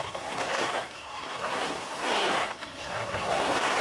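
Skis carving turns down a groomed snow piste: a rushing scrape of edges on snow that swells with each turn, about every one and a half seconds, over wind on the microphone. A brief faint squeal rises and falls a little after one second.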